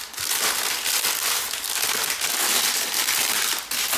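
Brown paper gift wrapping crinkling and rustling as it is crumpled and pulled open in many quick, irregular crackles, with a brief lull just after the start.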